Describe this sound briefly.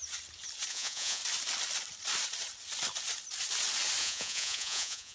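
Dry fallen leaves rustling and crunching as a golden retriever puppy scrambles through them and a person shifts their feet during a game of tug.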